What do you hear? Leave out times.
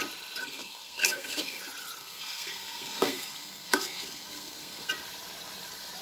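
Raw chicken pieces and onions frying in hot oil in a metal pot with a steady sizzle.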